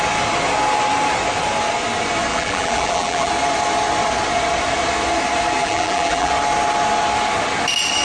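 Dyson Supersonic hair dryer running steadily with a high motor whine, blowing hot air on the hair roots to lift them for volume. A brief high tone sounds near the end.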